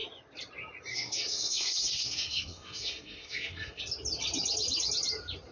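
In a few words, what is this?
bird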